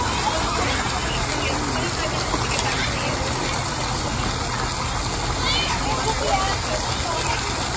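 Steady rush of a water jet spraying from a rock feature and splashing into a pool, with indistinct voices of people talking over it.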